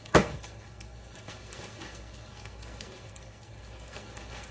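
Chorizo sizzling gently in a skillet over a low gas flame, a soft, even crackle. About a third of a second in there is one sharp knock, louder than anything else.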